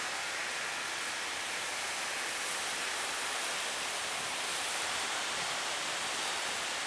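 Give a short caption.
Ocean surf breaking: a steady rush of waves without let-up.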